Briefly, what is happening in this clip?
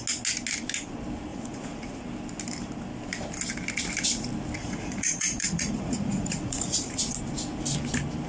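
Small hard-plastic toy accessories, among them a toy hair-styling tool, clicking and clattering as they are handled. There are scattered single clicks and a few quick runs of rapid clicks.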